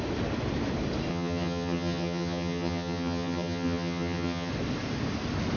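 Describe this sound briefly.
Circus train's flatcars, loaded with trailers and vehicles, rolling past on the rails with a steady rumble and the clickety-clack of wheels over rail joints.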